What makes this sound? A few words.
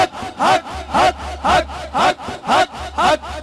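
chanting crowd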